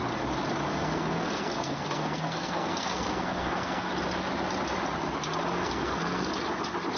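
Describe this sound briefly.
2017 Nissan Frontier's four-cylinder engine revving hard and holding high while its tyres spin on loose gravel, with a steady spray of gravel throughout.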